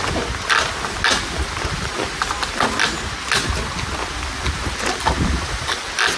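Scattered sharp clicks and knocks, about seven in all, from a plastic rainwater downpipe being handled and worked at its bottom joint while the pipe is blocked.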